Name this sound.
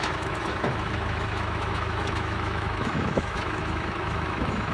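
tractor engine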